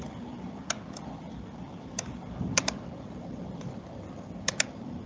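Sharp, scattered clicks of a computer mouse and keys being worked, about seven in all, two of them in quick pairs, over a low steady background hum.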